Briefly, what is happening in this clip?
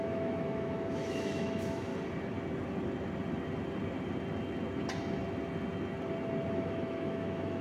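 Steady mechanical hum of a rotary wood clamp press running under its electric motor.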